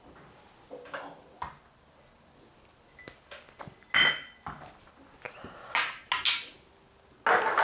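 Glass vodka bottles and small shot glasses being picked up and set down, giving a series of separate clinks and knocks. The loudest clink, about three and a half seconds in, rings briefly.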